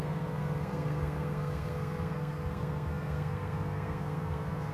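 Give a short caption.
Several singing bowls ringing together in a steady drone of a few held tones, over an uneven low rumble.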